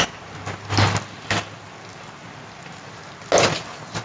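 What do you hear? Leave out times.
Metal spoon clinking against a steel mixing bowl while stirring thick batter: several short, irregular clinks.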